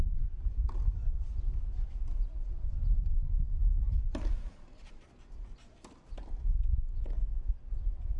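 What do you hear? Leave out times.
Tennis ball struck by rackets during a rally on a clay court.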